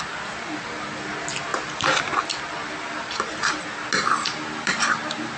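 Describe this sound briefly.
Metal spoon and fork clinking and scraping against a plate while eating, in scattered sharp clicks.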